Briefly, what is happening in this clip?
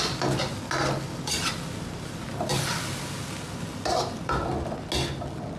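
Noodles, tofu and vegetables sizzling in a steel wok while a metal spatula stirs and tosses them, clanking and scraping against the wok at irregular intervals.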